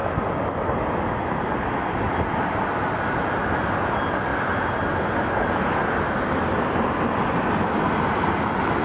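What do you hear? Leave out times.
Boeing 767's twin jet engines at takeoff thrust on the takeoff roll.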